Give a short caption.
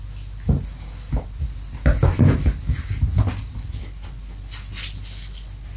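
Two cocker spaniels play fighting.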